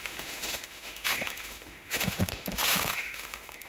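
Hand pressing and mixing a pile of roasted red ants on a fresh green leaf, the leaf crinkling and rustling against stones and dry leaf litter. There are irregular crackles, with a cluster of sharper ones about two and a half to three seconds in.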